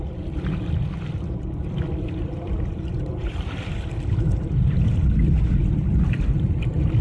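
Wind buffeting the microphone over choppy lake water: a steady low rumble that grows stronger about four and a half seconds in.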